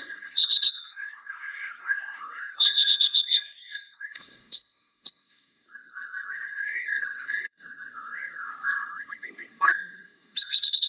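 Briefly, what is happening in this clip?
White-rumped shama (murai batu) singing: repeated short high whistled phrases.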